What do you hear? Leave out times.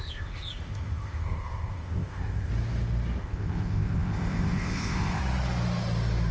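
A motor vehicle's engine drone passing by.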